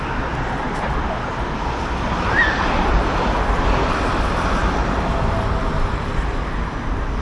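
Street ambience dominated by traffic: a steady wash of road noise with low rumble, swelling a little in the middle as vehicles pass.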